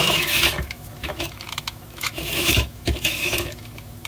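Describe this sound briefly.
A popsicle-stick frame with a wooden mousetrap glued on is handled, turned around and slid across a tabletop, making scraping and clicking noises.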